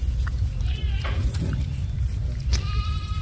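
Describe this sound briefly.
Vervet monkeys calling.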